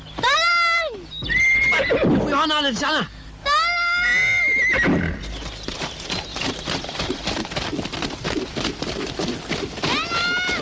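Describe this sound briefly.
Horses neighing loudly several times.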